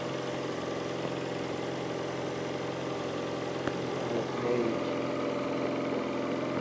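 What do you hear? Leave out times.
Car engine idling steadily, with a few light clicks over it.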